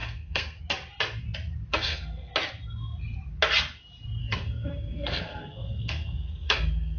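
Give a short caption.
Steel spoon scraping and clinking against a stainless steel plate while scooping fried rice, a quick series of sharp clinks with a faint ringing, over a steady low rumble.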